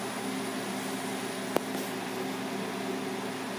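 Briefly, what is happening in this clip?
Lampworking torch burning with a steady hiss, over a steady low mechanical hum.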